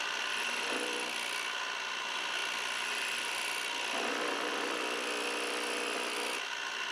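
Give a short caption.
Milling machine end mill cutting a copper bar: a loud, steady machining sound with several steady high tones.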